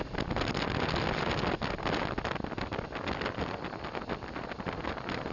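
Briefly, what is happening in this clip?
Steady wind rush and road noise buffeting a helmet-mounted camera on a moving BMW R1200RT motorcycle.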